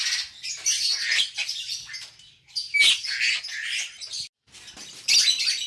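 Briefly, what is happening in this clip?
Black-winged mynas (jalak putih) calling in an aviary.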